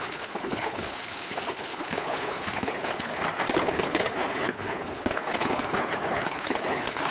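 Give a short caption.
Fireworks going off in a dense, unbroken barrage of bangs and crackle: rockets bursting overhead and fireworks set off on the ground, many at once.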